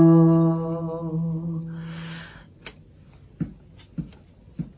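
A woman sings a low 'do', the tonic of E minor, and holds it with a slight vibrato as it fades out over the first two and a half seconds. Then comes a soft, even tap about every 0.6 seconds, keeping the beat before she sings.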